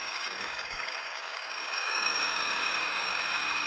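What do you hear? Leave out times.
Precision Matthews 1127 metal lathe running with a steady gear whine while the turning tool takes a light pass to skim red paint off the spinning bar stock.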